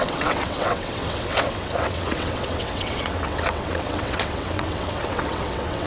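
Outdoor ambience of irregular light clicks and scuffs, with a short high chirp recurring about every half second over a low steady hum.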